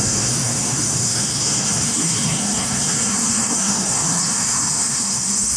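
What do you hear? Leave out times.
Hand-forged double-bit axe chopping into wood.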